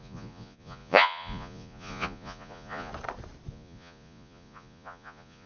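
Corgi puppy barking: one sharp, high bark about a second in, followed by a couple of softer barks.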